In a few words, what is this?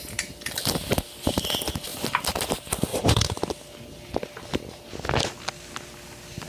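kitten eating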